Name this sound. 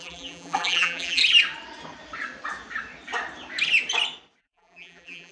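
budgerigar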